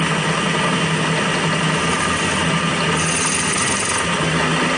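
Milling machine spindle running steadily with a drill bit chucked, a steady hum under a whirring machine noise. About three seconds in a brief high hiss rises for about a second as the bit touches the aluminium block to scratch-mark the hole position.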